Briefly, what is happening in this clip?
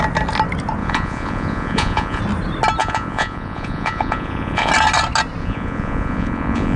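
Stainless steel camping pot and metal cookware clinking.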